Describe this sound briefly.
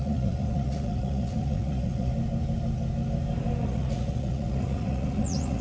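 A 70-foot yacht's engines running steadily at low speed while it eases into its slip: a low, even rumble with a steady hum.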